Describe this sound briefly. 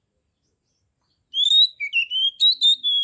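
Caged oriental magpie-robin singing.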